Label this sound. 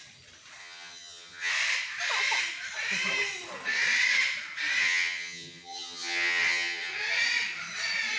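macaw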